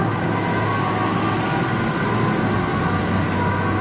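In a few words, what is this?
fire engine siren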